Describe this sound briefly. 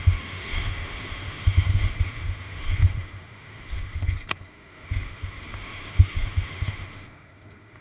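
Downhill mountain bike descending a rough dirt trail, heard through a bike-mounted camera: irregular knocks and rattles from the bumps over a steady rush of wind and tyre noise.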